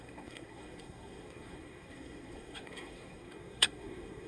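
A single sharp click about three and a half seconds in, over faint steady outdoor background with a few light ticks, as the propped fishing rod is picked up and handled.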